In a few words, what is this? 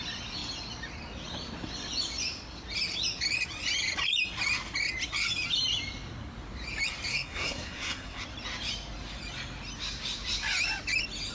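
bird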